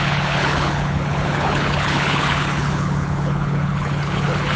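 Small waves of the calm Baltic Sea washing in on the shore, a soft rush that swells and fades about every two to three seconds, over a steady low hum.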